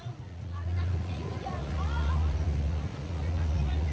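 Crowd of passers-by talking: faint scattered voices over a steady low rumble.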